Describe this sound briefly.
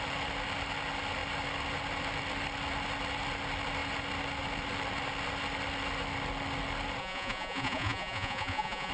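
Motorcycle riding at a steady cruising speed: a constant engine drone under steady wind rush on the camera's microphone.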